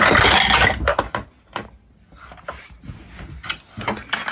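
Toy kitchen cups and pots being handled and knocking together: a busy jumble of clatter in the first second, then scattered light clicks and knocks.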